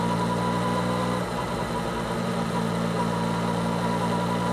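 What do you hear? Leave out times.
Yamaha MT-09's three-cylinder engine running at a steady, low engine speed, its note shifting briefly a few times.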